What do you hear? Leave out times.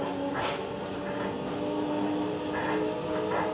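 On-board running sound of a Nagoya Municipal Subway 7000 series train: a steady rumble with a whine of several tones that slowly rises in pitch as the train gathers speed. A few short clicks from the wheels on the track come through it.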